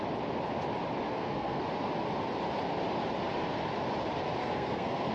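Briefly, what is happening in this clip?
Steady, unbroken rush of falling water from Shoshone Falls, the Snake River's large waterfall, heard from the overlook above the canyon.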